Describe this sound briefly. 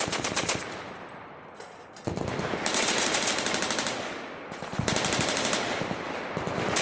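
Machine guns firing on a crowded firing line: long and short bursts of automatic fire from several guns, often overlapping, with brief lulls between them.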